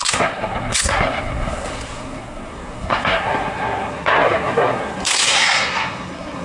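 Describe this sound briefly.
Suppressed Cotswold Classic Arms CZ Scorpion .22 LR firing a string of about twenty-five semi-automatic shots, each a sharp crack with a brief ring.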